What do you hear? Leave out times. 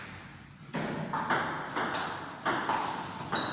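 Table tennis rallies: the celluloid-type ball clicking off rubber bats and bouncing on the table in quick exchanges of sharp ticks, with short pauses between points.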